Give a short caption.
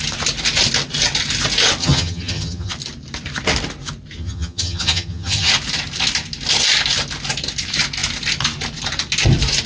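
Kaldheim draft booster pack wrappers being crinkled and torn open in irregular rustles, with a few soft knocks as packs and cards are handled.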